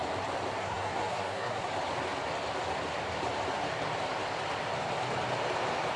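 OO gauge model diesel locomotive, a Hornby Class 31 mechanism under a Lima Class 31 body, running with a long train of nine bogie vehicles: a steady noise of motor and wheels rolling on the track, growing slightly louder toward the end.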